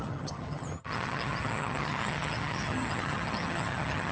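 Steady outdoor background noise with a low rumble, and faint high chirps of small birds. The sound drops out for an instant about a second in, then carries on.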